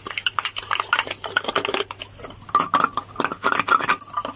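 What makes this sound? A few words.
plastic packaging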